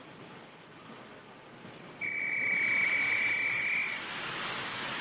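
A whistle blows one steady high blast about two seconds long, starting a couple of seconds in, the departure signal for a steam train. A hiss of steam escaping from the locomotive's cylinders starts with it and carries on after the whistle stops.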